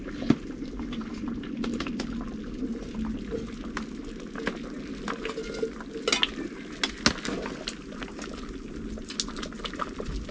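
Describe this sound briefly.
Liquid being poured and handled.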